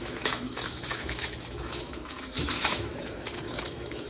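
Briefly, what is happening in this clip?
Pokémon trading cards being handled.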